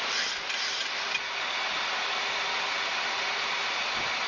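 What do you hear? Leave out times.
Steady rushing airflow noise on a Boeing 737 flight deck during approach.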